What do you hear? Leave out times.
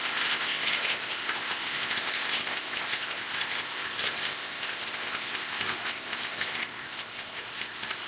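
HO-scale model freight cars rolling past on sectional track: a steady rolling rumble full of rapid clicking as the wheels cross the rail joints, with a high wavering squeal that comes and goes.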